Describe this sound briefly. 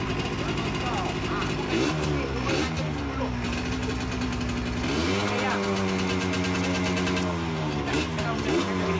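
Motorcycle engine being revved in repeated throttle blips.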